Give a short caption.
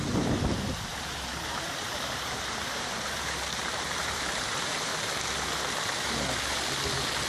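Fountain water splashing steadily into its basin.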